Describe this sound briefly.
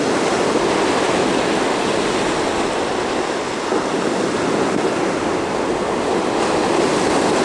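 Ocean surf breaking and washing up a sandy beach.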